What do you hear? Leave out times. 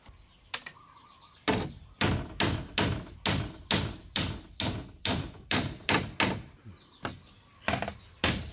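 Hatchet used as a hammer, nailing wooden planks onto the shelter frame.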